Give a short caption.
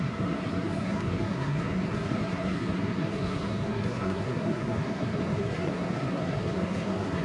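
Cabin noise of a Boeing 787 Dreamliner climbing out after takeoff.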